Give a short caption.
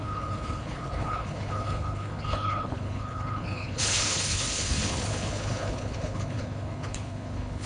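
BYD electric rear-loader garbage truck reversing, its back-up alarm beeping steadily over a low hum.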